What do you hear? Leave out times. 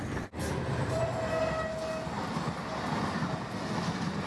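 Diesel-electric locomotives running, heard in short clips cut one after another, with rail noise and horn tones in places.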